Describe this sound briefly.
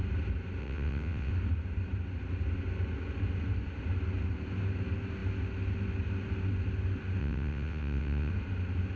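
Steady low rumble of a car driving along a road: engine, tyre and wind noise picked up by a camera mounted on the bonnet.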